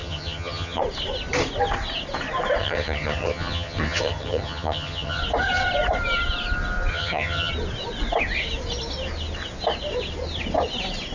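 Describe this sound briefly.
Chickens clucking and other birds calling, with scattered clicks and a low rumble that comes and goes.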